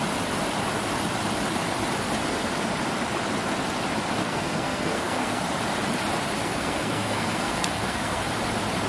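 Small woodland waterfall and creek running over rocks: a steady, even rush of water.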